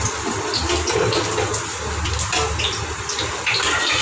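The lid of a large aluminium pot of biryani is lifted off after cooking on low heat. Scattered metal clicks and knocks sound over a steady watery hiss from the hot, steaming pot.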